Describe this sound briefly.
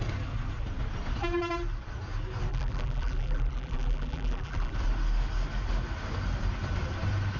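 Bus diesel engine running with a steady low rumble and road noise, heard from inside the cab while driving in traffic.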